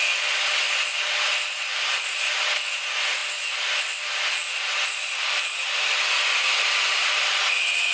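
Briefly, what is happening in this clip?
Angle grinder with a thin cutting disc running steadily with a high motor whine, cutting through a length of threaded steel bar.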